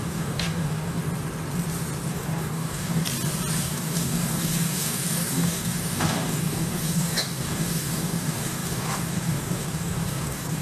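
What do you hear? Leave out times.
Steaks and other food sizzling on a charcoal grill grate: a steady hiss with scattered pops and clicks, over a low steady hum.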